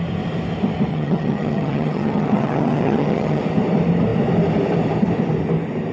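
Taiwan Railway EMU900 electric multiple unit pulling out of the station, its wheels running on the rails and its traction equipment humming as the cars pass close by. The sound fades near the end as the train moves off.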